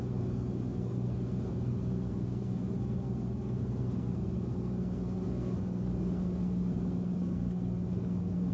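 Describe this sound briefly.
Cessna 210 Centurion's six-cylinder engine and propeller droning steadily inside the cockpit on approach to landing.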